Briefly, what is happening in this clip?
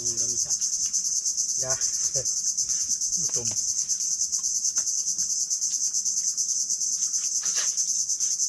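A dense insect chorus in the trees: a steady, high-pitched, rapidly pulsing trill, with a few faint clicks underneath.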